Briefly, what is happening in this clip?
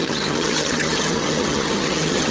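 Steady wash of moving water and wind.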